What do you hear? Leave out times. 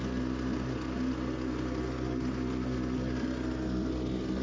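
YADAO 3.5 hp two-stroke outboard motor running steadily at a constant speed, its propeller churning water in a test barrel, while being broken in brand new.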